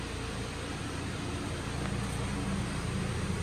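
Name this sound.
car exhaust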